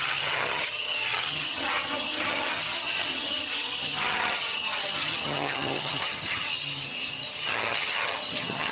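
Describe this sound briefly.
Electric radio-controlled helicopter, a JR Vibe E-8 with a Scorpion 4035 brushless motor, flying aerobatics. Its rotor blades chop and swoosh over a steady motor and gear whine, with the swooshing sweeping up and down as it banks and turns.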